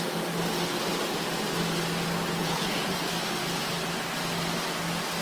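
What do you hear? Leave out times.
Steady mechanical hum: a constant low tone over an even rushing noise.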